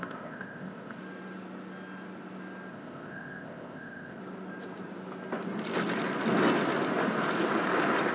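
Reversing alarm on demolition machinery beeping about twice a second over a steady engine hum. About five and a half seconds in, a louder rush of machinery noise swells up, then eases off near the end.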